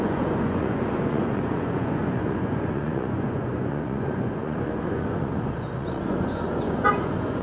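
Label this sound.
motorcycle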